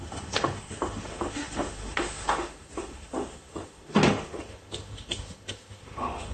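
Small scattered clicks and knocks of plastic fittings being handled, as a hose is pushed onto a connector on a hydrafacial machine and a bottle is fitted to its handpiece. One louder knock comes about four seconds in, over a faint low hum.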